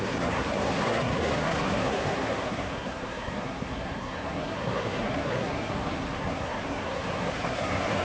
新社村, Fengbin Township - Sound of the waves
Small towns, Traffic Sound, Sound of the waves, Very Hot weather
Zoom H2n MS+XY
Hualien County, Fengbin Township, 花東海岸公路, 28 August 2014